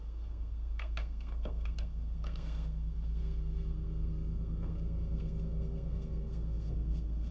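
Light clicks and ticks of a screwdriver and small screws on a plastic RC car chassis. From about three seconds in, a steady low drone of a helicopter flying about outside sets in and holds.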